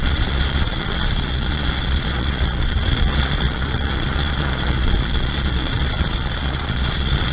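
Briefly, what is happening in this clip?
Touring motorcycle under way on an open road.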